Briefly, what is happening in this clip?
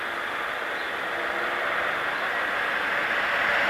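A train approaching on the main line, its running noise growing steadily louder.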